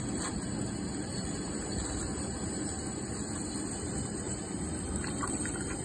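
Strange, scream-like noise from a ThinkPad laptop's speakers, a faint steady hiss with a high edge, while the machine is overloaded with CPU and disk near 100% and the video-editing app hangs. It is a glitching audio output, not the fan: it goes away when the sound is muted.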